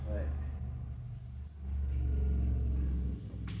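A low steady rumble that swells about two seconds in and drops away shortly before the end, under a single spoken word at the start.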